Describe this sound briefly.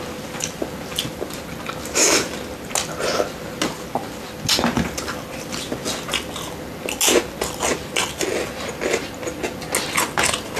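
Close-up eating sounds: chewing, wet mouth clicks and smacks and occasional crunches as rice is eaten by hand, with fingers scraping the rice across a steel plate.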